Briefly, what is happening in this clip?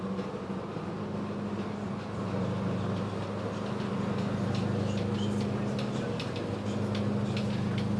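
Cacilheiro river ferry's engines droning steadily while under way, heard on board.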